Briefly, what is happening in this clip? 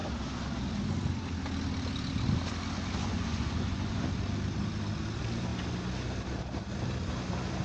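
Engine of an off-road 4x4 SUV running at low, fairly steady revs while it crawls down a steep muddy bank. There is an even rush of wind noise over it.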